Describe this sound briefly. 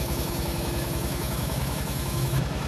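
Homemade band sawmill running steadily, its engine driving the band blade as it saws a teak log.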